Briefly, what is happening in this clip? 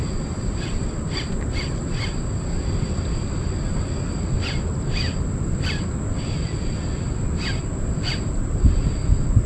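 Riverside ambience: a steady low rumble with short, high bird chirps scattered irregularly across it.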